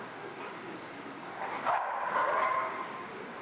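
Two dogs wrestling in play, with one dog giving a drawn-out vocalization about one and a half seconds in that lasts roughly a second.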